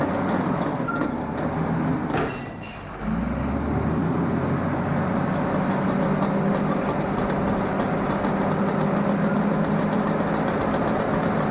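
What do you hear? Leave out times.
Bulldozer's diesel engine running hard under load as it pushes a log truck up a soft dirt road.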